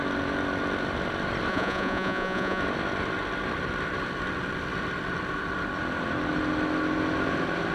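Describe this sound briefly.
Motorcycle engine running steadily at road speed, heard from the riding bike.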